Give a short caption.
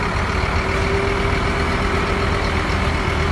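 Scania P270 truck's diesel engine running while parked, a steady rumble with a constant whine held above it.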